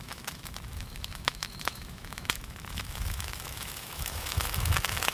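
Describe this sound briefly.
Ferns and brush burning where lava is setting them alight.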